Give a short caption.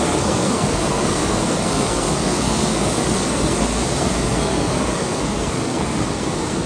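Small artificial waterfall cascading over rocks into a garden pond.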